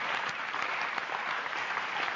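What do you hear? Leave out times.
A large audience applauding steadily, a dense even clapping.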